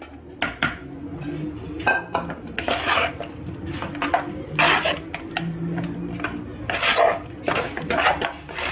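A metal spoon stirring a thick, wet quiche filling of chicken and onion in egg and cream, scraping and knocking against the sides of a plastic bowl in irregular strokes, some louder than others.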